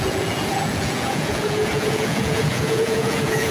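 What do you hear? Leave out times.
PKP Intercity EP09 electric locomotive pulling away from a standstill with its passenger train, over a steady rumble.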